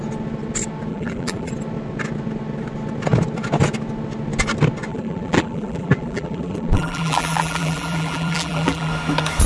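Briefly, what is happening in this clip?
Small metal clicks and taps of a cast metal model tank's parts being handled and worked with pliers, over a steady low hum.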